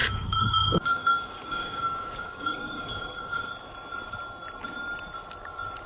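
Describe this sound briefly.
Livestock bells on a moving caravan of pack camels ringing steadily, with scattered animal calls and clatter.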